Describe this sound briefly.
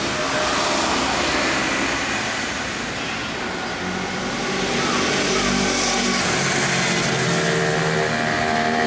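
Motor traffic passing by.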